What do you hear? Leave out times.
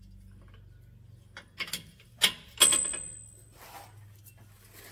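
Steel breaker bar, socket and cheater pipe clinking and ringing against each other in irregular sharp knocks as they are fitted and heaved on a seized bolt that will not break loose.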